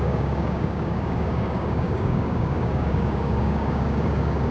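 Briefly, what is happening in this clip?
Shantui DH17 crawler bulldozers' diesel engines running steadily as the dozers push soil: a continuous, even engine drone whose tone changes abruptly a few times.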